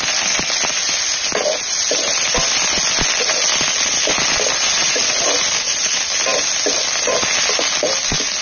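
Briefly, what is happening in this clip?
Onion pieces sizzling in hot oil in a wok, the hiss starting suddenly as they drop in. A metal spoon stirs them, with frequent clicks and scrapes against the pan.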